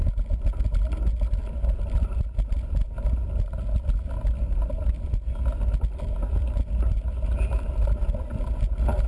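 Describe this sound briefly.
Mountain bike rolling over a gravel dirt road: heavy wind rumble on the microphone, with a constant rattle and crackle of tyres over loose stones and jolts through the bike.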